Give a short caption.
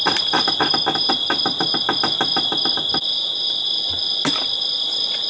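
Crickets chirping steadily in the night.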